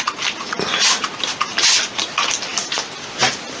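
Trigger spray bottle of water squirting in several short hissing bursts, about a second apart.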